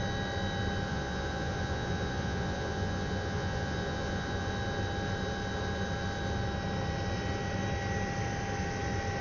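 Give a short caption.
Cabin noise of an Alouette III (IAR-316B) helicopter in cruising flight: the Turbomeca Artouste turboshaft and rotor drive running steadily, several high whining tones over a low rotor rumble.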